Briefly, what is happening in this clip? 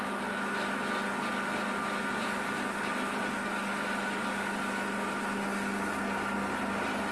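Rosselli S-M650 table circular saw with a carbide-tipped (widia) blade, its electric motor running with a steady hum.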